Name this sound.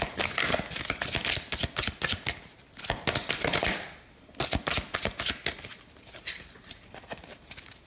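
playing cards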